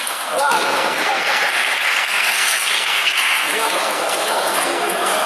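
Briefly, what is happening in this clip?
Table tennis balls clicking repeatedly off bats and table tops, from this rally and the games at neighbouring tables, with people talking in the background.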